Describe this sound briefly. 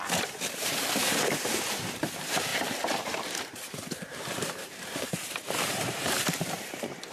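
Plastic trash bags crinkling and rustling as they are handled and shifted, a dense irregular crackle broken by small knocks and clatters.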